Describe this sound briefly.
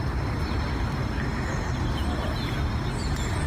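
Outdoor ambience: a steady low rumble with small birds chirping and calling throughout, in short, high notes.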